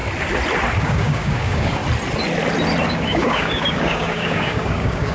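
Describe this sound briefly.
Small lake waves lapping and washing onto a shingle shore.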